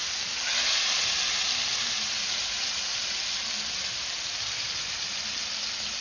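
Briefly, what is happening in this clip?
Marinated catfish pieces frying in hot oil in an iron kadai.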